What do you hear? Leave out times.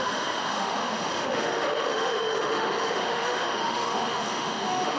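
Indoor swimming pool ambience: a steady wash of water noise from swimmers, echoing in the tiled hall, with no distinct strokes or splashes standing out.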